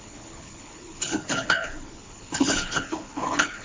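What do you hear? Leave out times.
Chopped onions frying in hot oil in a pressure cooker: a steady sizzle that slowly fades.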